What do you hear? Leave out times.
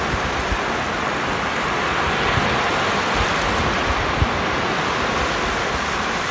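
Sea surf breaking and washing up a sandy beach: a steady rush of water that swells and eases slowly, with foam running over the wet sand.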